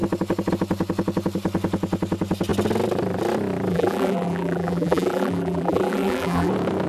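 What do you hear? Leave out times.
Motorcycle engine running through an open HiSpeed Emblem V2 aftermarket exhaust, idling steadily with an even pulse.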